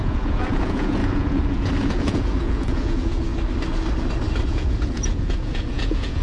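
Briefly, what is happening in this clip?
Apollo Explore electric scooter rolling over rough paving, heard from a camera on its handlebars: a steady low rumble with frequent small rattles and clicks from the bumps.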